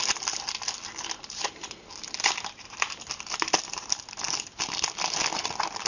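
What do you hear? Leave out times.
Foil wrapper of a Panini Adrenalyn XL trading-card booster pack crinkling as it is torn open by hand. A few light clicks come first.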